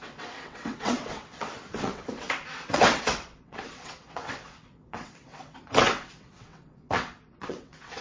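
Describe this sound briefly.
Cardboard boxes and paper rubbish being crushed underfoot in hard-soled flat shoes: irregular crunches and crackles of buckling cardboard and crumpling paper, mixed with knocks of the shoes on a wooden floor.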